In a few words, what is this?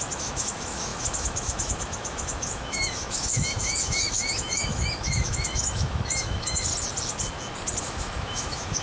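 insects and birds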